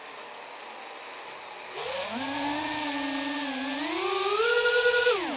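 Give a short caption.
FPV quadcopter's brushless motors and propellers whining, recorded by its onboard camera, the pitch rising and falling with the throttle.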